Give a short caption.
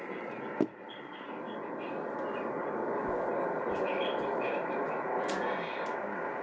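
Steady hiss and static from a portable radio's speaker on the AM band.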